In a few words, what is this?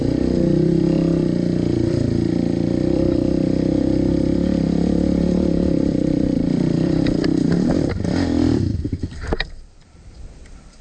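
ATV engine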